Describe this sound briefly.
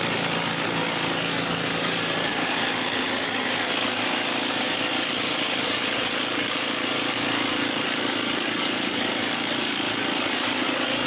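The freshly rebuilt 250cc Briggs & Stratton single-cylinder engine of a Craftsman 22-inch Snow Shredder snowblower running steadily, its rebuilt carburetor holding an even speed.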